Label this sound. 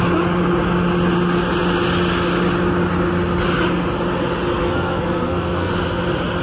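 engine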